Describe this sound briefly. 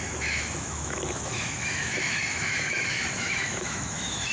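Outdoor ambience: birds calling, over a steady high insect trill.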